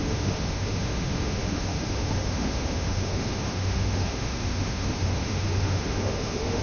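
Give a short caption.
Steady background hiss with a low hum, and faint distant voices murmuring underneath.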